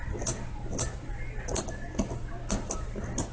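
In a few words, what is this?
fly reel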